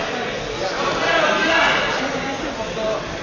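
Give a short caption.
Indistinct voices of several people talking and calling out in a large hall, none of them close; it is a low background murmur rather than one clear speaker.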